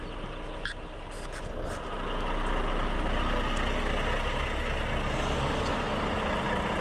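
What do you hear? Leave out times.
A Volvo FM truck's diesel engine runs under a steady low drone.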